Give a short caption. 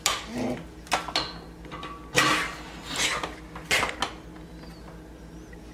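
Handling noise of an electric griddle's power cord being plugged into a wall outlet: a run of sharp clicks and knocks mixed with short rustles.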